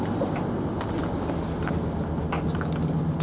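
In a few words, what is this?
train interior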